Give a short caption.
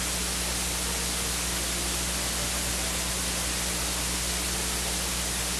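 Steady, even static hiss with a low electrical hum beneath it, unchanging throughout; no other sound stands out.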